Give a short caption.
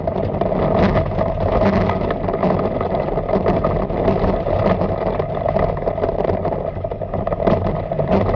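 PAX mine-train roller coaster running on its steel track: a steady loud rumble and rattle of the train's wheels, with frequent small clacks.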